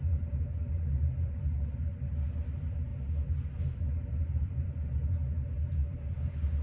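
Room ventilation running: a steady low rumble with a faint, even hum above it.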